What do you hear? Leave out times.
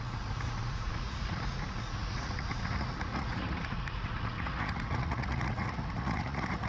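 Steady wind rumble on the microphone of a camera mounted on a moving road bike, mixed with tyre and road noise.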